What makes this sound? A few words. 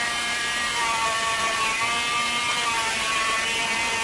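spray paint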